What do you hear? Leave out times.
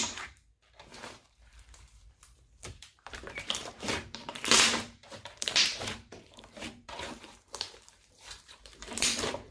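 Hands squeezing and kneading a crunchy slime with small beads mixed in, crackling and popping in irregular bursts with short pauses between squeezes.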